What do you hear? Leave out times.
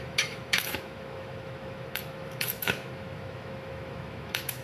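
Stick (MMA) welding arc from a Multipro 160A inverter welder with a 2.6 mm electrode, run on a 900-watt household supply: the arc is struck again and again in short crackling snaps.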